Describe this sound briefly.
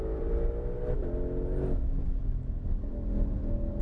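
Ford Mustang Shelby GT500's supercharged V8 heard from inside the cabin at racing speed. The engine note climbs in pitch under full throttle, drops away under braking and downshifts, and climbs again several times, over a heavy constant rumble of road and wind noise.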